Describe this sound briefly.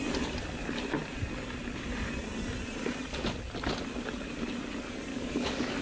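Mountain bike rolling fast on a dirt singletrack: the tyres run with a steady low hum.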